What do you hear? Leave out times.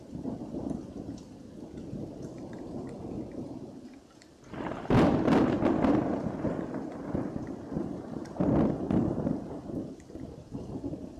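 Thunder in a rainstorm. A low rolling rumble builds.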